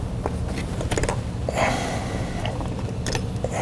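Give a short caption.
Scattered plastic clicks and rustles of an ignition coil being unplugged and pulled out of its spark plug well, over a steady low hum.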